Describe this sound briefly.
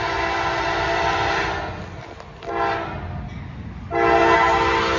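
Norfolk Southern freight locomotive's multi-chime air horn sounding a long blast, a short one.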